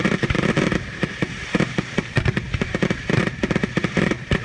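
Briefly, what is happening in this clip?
Fireworks display.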